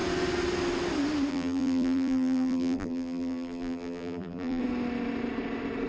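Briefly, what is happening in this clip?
Sport motorcycle engine heard from onboard at track speed. The note climbs as the bike accelerates, drops sharply at gear changes, and falls away when it slows for corners. Wind buffets the microphone underneath.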